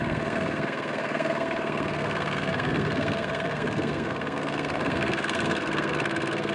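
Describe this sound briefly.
Kubota ZT120 single-cylinder diesel engine of a two-wheel walking tractor running steadily while hitched to a rice-laden trailer stuck in mud.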